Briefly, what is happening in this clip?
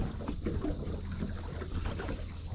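Small waves lapping against a small aluminium boat's hull over a low, steady rumble.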